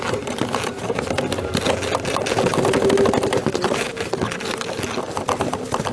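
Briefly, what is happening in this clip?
Ratchet wrench clicking in quick runs as the pinch bolt holding the steering shaft to the steering rack is loosened.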